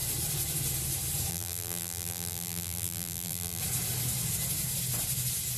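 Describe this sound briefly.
Steady background hiss with a low hum underneath, broken by a few faint clicks.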